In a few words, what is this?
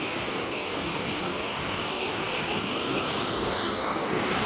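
stream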